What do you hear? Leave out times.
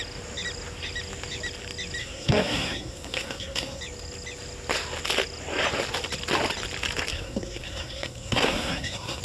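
Night bush sounds: a steady chorus of insects trilling, with a low hum under it. Scattered sharp cracks and crunches sound close by, a dozen or so.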